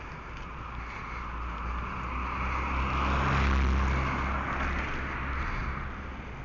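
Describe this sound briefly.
Road traffic heard from a moving bicycle, with steady wind rush on the microphone.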